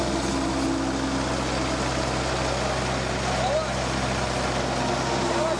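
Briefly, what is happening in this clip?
Truck-mounted crane's engine running steadily as it hoists a wrecked car, with people talking in the background.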